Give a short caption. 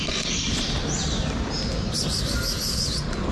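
Small birds chirping.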